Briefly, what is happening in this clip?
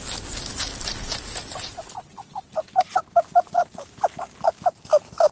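Rabbit sounds.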